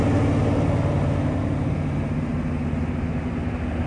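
Heavy diesel truck engine running steadily at low speed close by as a loaded truck rolls slowly past.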